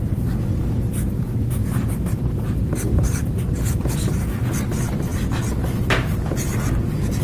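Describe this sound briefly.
Felt-tip markers scratching and squeaking on paper in short, irregular strokes, several people drawing at once, faint over a steady low room hum.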